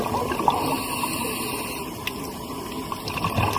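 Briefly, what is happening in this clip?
Underwater ambience picked up through a camera housing.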